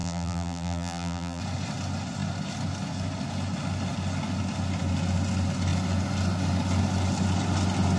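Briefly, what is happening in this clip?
Kubota rice combine harvester's diesel engine running steadily under load as it cuts ripe rice, with the clatter and rush of its cutter and threshing gear.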